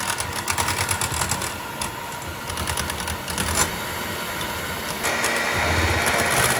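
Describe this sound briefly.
Electric hand mixer whipping cream in a bowl, its motor running steadily with the beaters churning.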